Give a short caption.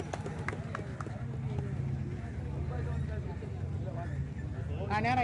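A voice speaking over outdoor street noise: a steady low rumble.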